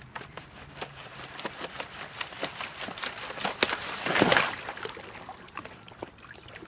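Thin ice over a shallow stream breaking: scattered small sharp cracks and clicks, with a louder crunch of ice giving way about four seconds in.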